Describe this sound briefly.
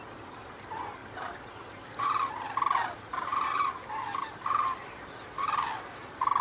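Fowl calling over and over.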